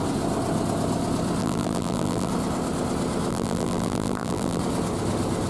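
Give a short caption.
Triumph Spitfire's four-cylinder engine running steadily, still misfiring on cylinder 2 even with a new Lucas distributor, points and condenser fitted.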